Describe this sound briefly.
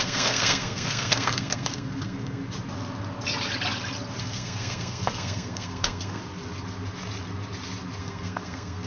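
Batter being made in a large steel bowl: liquid poured onto the dry mix and stirred with a wire whisk, over a steady machine hum.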